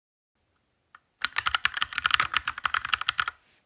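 Typing on a laptop keyboard: a single key click about a second in, then a quick burst of some two seconds of rapid keystrokes as a short phrase is typed.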